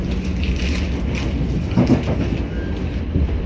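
Interior running noise of a Networker electric multiple unit at speed: a steady low rumble of wheels on track, with a brief louder bump about one and a half seconds in.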